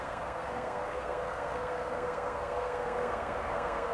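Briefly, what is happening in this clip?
Distant road traffic.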